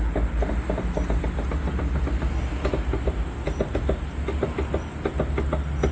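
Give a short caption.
Small fishing boat's engine running on the water, a steady low rumble with a rapid knocking beat.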